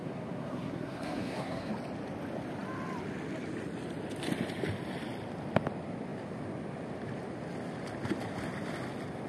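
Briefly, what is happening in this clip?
Steady rush of river water.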